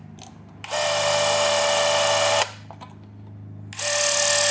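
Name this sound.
movie camera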